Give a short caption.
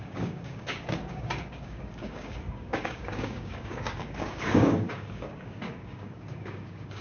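Irregular footsteps and scuffs of someone walking on a dusty earth floor, with handling noise from a handheld camera.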